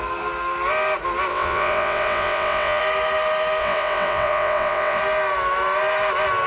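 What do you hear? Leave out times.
Steam locomotive's chime whistle blowing long blasts, several notes sounding together.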